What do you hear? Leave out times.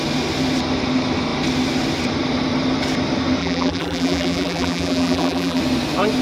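Boeing 737 flight-deck noise in flight.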